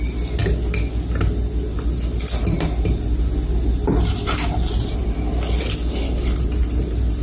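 Sliced onion rings dropped by hand into an empty ceramic slow-cooker crock, giving scattered light taps and clicks, one louder tap about four seconds in.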